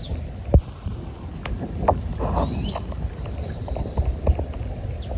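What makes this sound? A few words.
rustling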